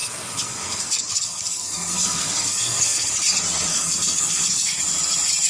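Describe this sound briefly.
Road traffic passing: cars and motorbikes going by, a continuous rushing noise with an engine hum that swells and fades.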